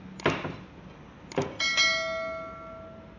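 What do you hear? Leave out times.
Cleaver chopping pieces of mackerel tuna on a plastic cutting board: six sharp knocks at uneven intervals.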